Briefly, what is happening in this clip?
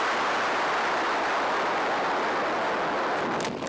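Rocket motors burning, picked up by the camera riding on the rocket.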